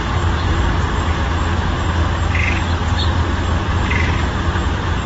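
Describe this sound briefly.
Backyard birds giving short calls at irregular intervals, sometimes two or three in quick succession, over a steady low hum.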